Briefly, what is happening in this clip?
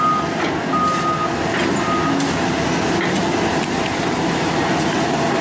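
Caterpillar 320D GC excavator's diesel engine running under load as it digs and spreads soil.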